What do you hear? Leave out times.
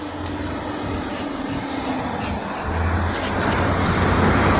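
A car passing by on the street.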